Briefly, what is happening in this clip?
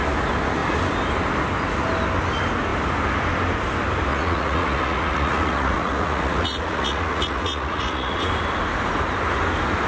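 Steady distant engine and vehicle rumble, even in level throughout, with a few faint high chirps now and then.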